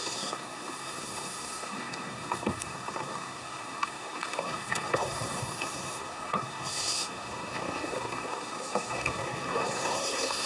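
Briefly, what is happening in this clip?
Scuba regulator exhalations heard underwater through a camera housing.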